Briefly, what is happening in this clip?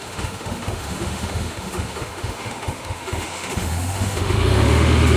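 Diesel truck engines chugging at low speed as loaded oil-palm fruit trucks crawl through mud.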